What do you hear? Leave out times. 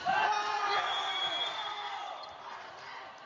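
Volleyball play in a large sports hall: players and spectators shouting and cheering in loud bursts, with sharp thuds of the ball being struck and bouncing.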